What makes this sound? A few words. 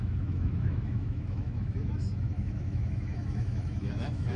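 engine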